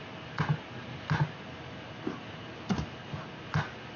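Computer mouse clicks: four sharp, separate clicks spread over a few seconds, against a quiet room background.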